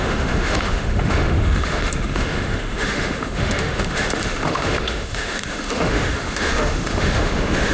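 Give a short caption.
Mountain bike riding fast over a rough dirt trail: a steady rumble of tyres on dirt and rock, with frequent clicks and rattles from the bike.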